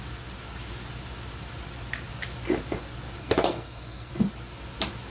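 Low steady kitchen hum with a handful of light clicks and knocks from handling cooking utensils and containers, spread over the second half, the loudest a little before three and a half seconds in.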